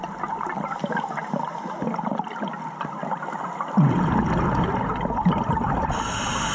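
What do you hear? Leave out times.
Water gurgling and hissing in a slow repeating cycle.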